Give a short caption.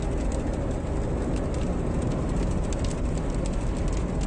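Steady road and engine noise inside a Volkswagen car driving at about 100 km/h in heavy rain, with raindrops striking the windshield and body as many small, scattered ticks.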